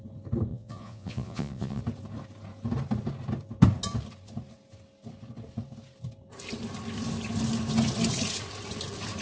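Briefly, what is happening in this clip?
Dishes being washed by hand at a kitchen sink: a frying pan and dishes clink and knock against the sink.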